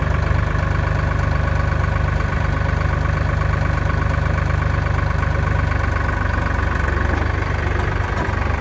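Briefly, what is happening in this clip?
Tractor engine running steadily while its front-end loader carries a log and sets it on the log bunk.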